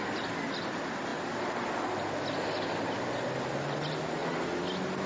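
Outdoor traffic noise with a vehicle engine whose pitch rises slowly over the second half as it accelerates, and a few faint high chirps.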